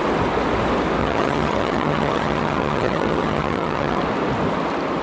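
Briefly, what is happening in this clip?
Steady rush of a fast, shallow river flowing over a gravel bed.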